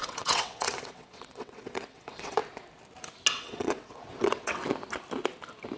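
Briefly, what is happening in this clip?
Biting into and chewing a homemade fried chicken drumstick close to a clip-on microphone: irregular crisp crunches of the fried coating with chewing in between.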